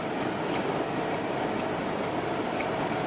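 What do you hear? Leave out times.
Steady road noise heard from inside a moving car: tyres on the pavement and the engine, an even hum with no changes.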